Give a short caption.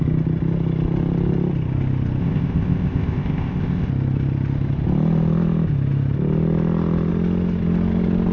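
KTM 300 two-stroke dirt bike engine running on the trail.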